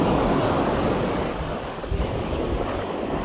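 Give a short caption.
Ocean surf breaking and washing up the sand.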